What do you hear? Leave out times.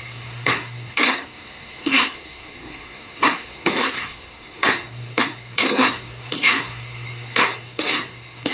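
Metal spatula scraping and clanking against a metal wok, stir-frying a ground meat and corn filling.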